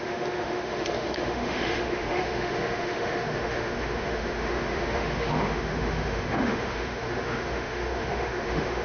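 Steady low electric hum of a small motor-driven display turntable turning the model tractors, with a couple of faint taps about five and a half and six and a half seconds in.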